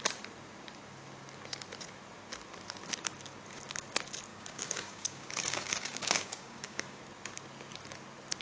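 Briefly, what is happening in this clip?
Plastic cracker packets crinkling and rustling as hands handle them and press them into place, in irregular spells with short clicks and taps.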